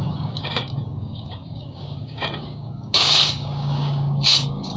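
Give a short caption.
Compressed air hissing from an air chuck in five short bursts as it is pressed onto a scooter tyre's valve stem to inflate the inner tube.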